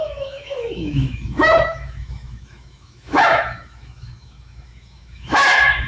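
A lone dog howling, one long call rising and then falling in pitch that ends about a second in, followed by three loud barks about two seconds apart, the last the loudest. It is distress howling at being parted from its companion dog.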